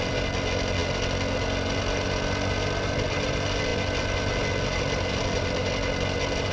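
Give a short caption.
Briggs & Stratton LO206 single-cylinder four-stroke kart engine running hard at racing speed, heard close from onboard. The note stays high and steady, rising and dipping only slightly.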